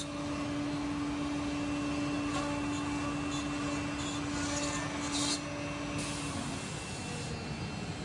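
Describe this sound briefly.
SM-3725X2 multi-spindle CNC mortising machine running, a steady whine over a hissing, vacuum-like rush from its dust extraction.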